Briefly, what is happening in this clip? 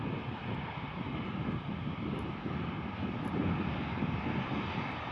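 Airbus A340-300 jet engines running loud on the landing rollout.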